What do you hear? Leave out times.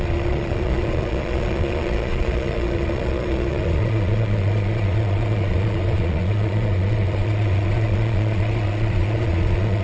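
Sport motorcycle engine running under way, heard from a camera mounted low on the bike together with road and wind noise.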